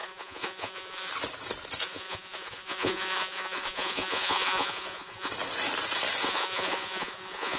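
Plastic bubble wrap crinkling and crackling as it is handled and unwrapped, a dense run of irregular small clicks and rustles, with a sharper crack about three seconds in.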